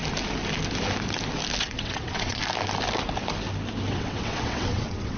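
Foil chocolate wrapper and thin plastic disposable gloves crinkling as a chocolate is unwrapped by hand. The crinkling comes in irregular rustles, loudest in the first half, and fades to a few soft handling sounds after about three and a half seconds.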